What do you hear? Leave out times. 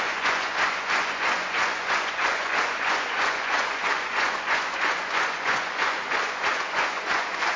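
A large theatre audience applauding loudly and at length.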